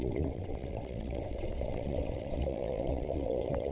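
Underwater water ambience: muffled rushing and bubbling water with faint scattered ticks.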